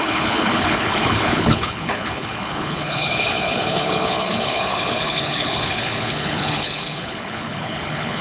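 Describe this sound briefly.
JZ-2.3B automatic padlock-shell drilling machine running.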